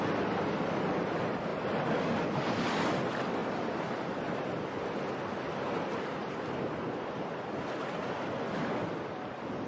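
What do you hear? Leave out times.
Strong wind blowing in a steady rush.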